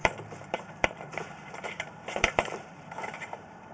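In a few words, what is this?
sewer camera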